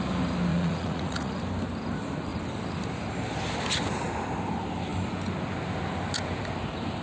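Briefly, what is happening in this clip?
Steady background noise of distant road traffic.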